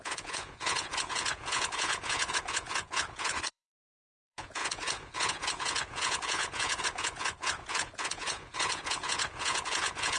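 Typewriter keys clacking in quick succession, several strokes a second, with a break of just under a second about three and a half seconds in and another brief break near the end.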